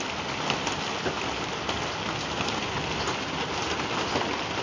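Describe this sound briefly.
Steady rain falling on surfaces, with scattered faint drop ticks.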